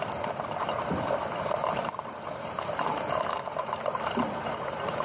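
Keurig K70 brewing: a steady stream of coffee pouring from the spout into a mug, with good flow from its new air pump and solenoid.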